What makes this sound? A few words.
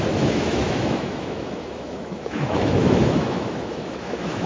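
ocean waves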